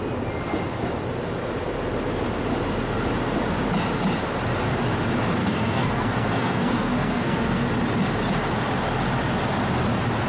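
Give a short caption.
JR Central Kiya 97 series diesel rail-transport train passing close by, its engine and wheels on the rails making a steady rumble with wheel clatter.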